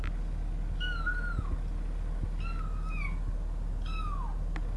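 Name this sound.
kitten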